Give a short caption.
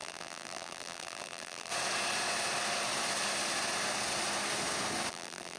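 Fendt Ideal 9T combine harvester and Fendt 720 Vario tractor running together at working speed, a loud, steady machine drone with a constant hum.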